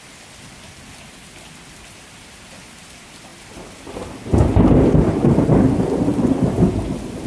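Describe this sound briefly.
Thunderstorm: steady rain falling.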